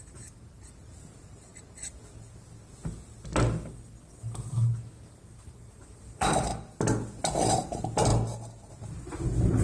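Hard objects clattering on a lab bench as a plaster dental model and small metal tools are handled and set down. A few light clicks come first, then a run of louder knocks and scrapes in the second half.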